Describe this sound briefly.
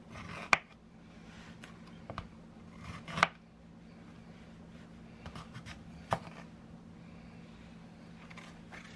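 Kitchen handling sounds.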